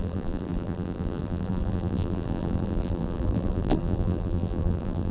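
A vehicle's engine running with a steady low hum, while crickets chirp in a high, even pulse, about three chirps a second. A single sharp click comes about three and a half seconds in.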